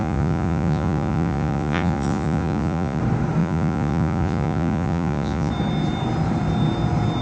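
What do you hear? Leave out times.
Steady hum of operating-room equipment.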